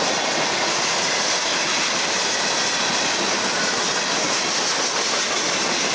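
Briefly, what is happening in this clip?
Cars of a Union Pacific mixed freight train rolling past close by on steel rails: a loud, steady rumble of wheels.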